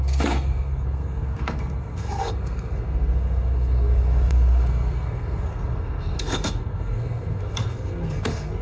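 Pan of tilapia and vegetables steaming on an induction cooktop: a low rumble, louder over the first half, with a handful of sharp clicks and light knocks.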